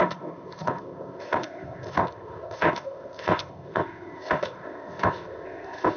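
A chef's knife chopping garlic cloves on a wooden cutting board: sharp, even knocks of the blade on the board, about one every two-thirds of a second.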